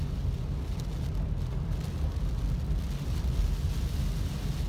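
Steady road noise inside a car's cabin while driving on a wet, flooded road: a low rumble of engine and tyres on wet pavement.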